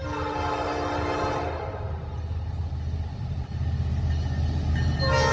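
Norfolk Southern diesel freight locomotive's air horn sounding for a grade crossing: one long blast of about two seconds, then a second blast starting near the end, over the steady low rumble of the approaching locomotives' diesel engines.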